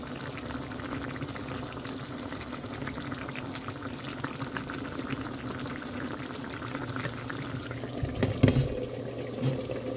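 Flat-bean and eggplant curry simmering and sizzling in a nonstick pan, with a steady low hum underneath. About eight and a half seconds in, a glass lid is set on the pan with a brief clatter, and the simmer sounds more muffled after it.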